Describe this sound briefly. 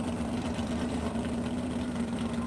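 Supercharged engine of a Hallett Barron Sprint flat-bottom race boat idling loudly and steadily.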